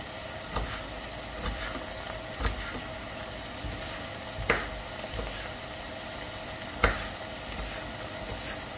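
Kitchen knife chopping chouriço on a wooden cutting board: faint, irregular knocks of the blade on the board, roughly one a second, the sharpest about four and a half and seven seconds in.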